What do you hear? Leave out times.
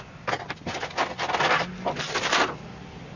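A cardboard box being opened and a small submersible pump, its cord and packaging handled on a wooden table: scattered light clicks, taps and rustles.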